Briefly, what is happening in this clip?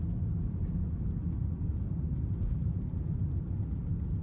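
Cabin noise in a Boeing 787-9 during the takeoff roll and liftoff: a steady, deep rumble of the engines at takeoff thrust and the wheels on the runway.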